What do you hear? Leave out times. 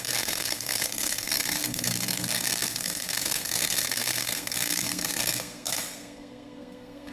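Nagano MIG 130 gasless flux-core MIG welder running a bead on steel plate.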